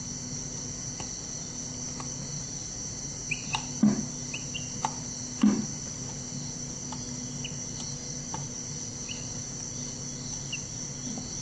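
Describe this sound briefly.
Steady high-pitched chorus of crickets, with scattered short faint chirps and a few sharp taps.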